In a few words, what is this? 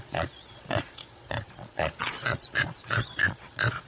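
antelope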